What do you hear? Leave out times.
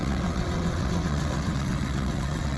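Diesel switcher locomotive's engine running as it moves slowly toward the listener.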